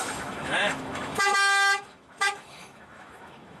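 Bus horn sounding one steady pitched blast of about half a second, followed by a short second toot.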